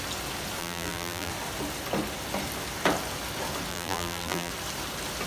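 Onion and fresh tomato sizzling steadily in a hot pan, with a few short knocks at intervals.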